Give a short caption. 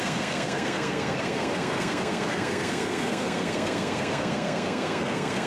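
Freight train of steel gondola cars rolling steadily past, its wheels clattering and rumbling on the rails.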